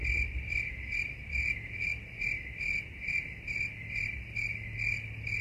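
High-pitched, cricket-like chirping: one even pulse repeating a little over twice a second.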